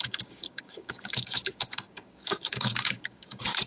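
Typing on a computer keyboard: irregular runs of quick keystrokes with short pauses between them, as text is entered.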